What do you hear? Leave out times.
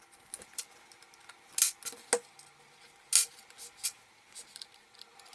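Small screws being undone from a smart speaker's plastic housing and set down on a desk: scattered sharp metallic clicks and light taps of screws, tool and plastic parts being handled.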